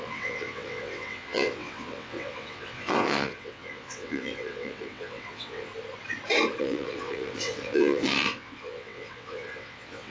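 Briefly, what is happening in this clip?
Onion bhajia batter deep-frying in hot oil: a steady crackling sizzle, broken by five short, louder bursts of sizzle, likeliest as more batter is dropped into the oil.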